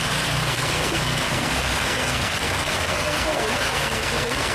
Orléans, fontaine Place d'Arc (haut droite)
Fontaine en escalier à Place d'Arc, Orléans (45-France)
(haut droite)